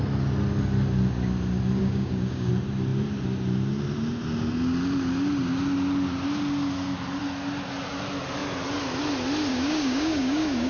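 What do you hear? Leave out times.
Super Stock Diesel 4wd Dodge Ram pulling truck's turbocharged diesel engine running hard at full throttle under pulling load.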